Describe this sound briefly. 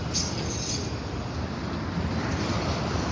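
Autorack freight cars rolling past on steel rails: a steady rumble of wheels, with brief high-pitched wheel squeals several times.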